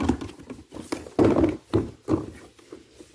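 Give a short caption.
A cardboard toy box and its plastic packaging being handled and opened. Irregular rustling, scraping and knocks.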